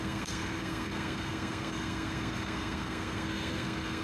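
Steady background hum and hiss, with a single sharp click about half a second in.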